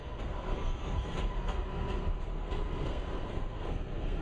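New York City Subway R188 train running alongside on the elevated line, heard from inside a car: a steady rumble with sharp wheel clicks over rail joints, quick at first and then thinning out, and a steady whine that stops just before the end.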